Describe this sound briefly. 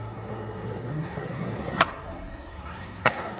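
Skateboard wheels rolling over concrete, with sharp clacks of the board striking the ground.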